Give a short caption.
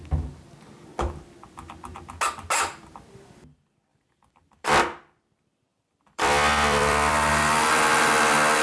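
Worx WX390.9 cordless SDS hammer drill boring a 6 mm pilot hole in hammer mode through plaster into very hard old brick.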